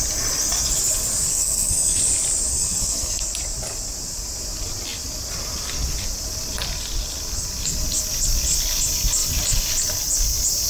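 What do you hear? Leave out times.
Chorus of summer cicadas buzzing high and steady.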